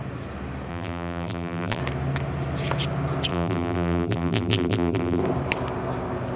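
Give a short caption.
Tennis ball struck by rackets and bouncing on a hard court during a rally.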